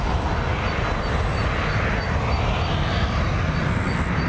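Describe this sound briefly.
Jet engines of an Airbus A320-200 airliner at takeoff power as it climbs away after liftoff: a loud, steady low rumble.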